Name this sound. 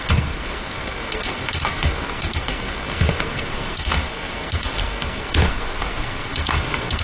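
computer mouse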